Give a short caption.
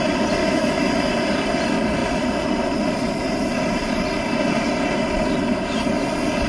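Gas cartridge blowtorch burning at full flame, a steady hiss under the grill's wood.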